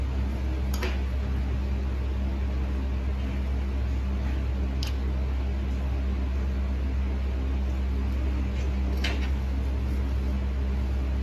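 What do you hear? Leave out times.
A steady low mechanical hum, with a handful of faint sharp clicks scattered through it.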